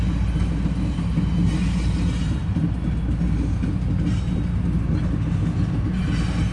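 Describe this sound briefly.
Double-stack container cars of a CSX intermodal freight train rolling past: a steady heavy rumble of wheels on rail.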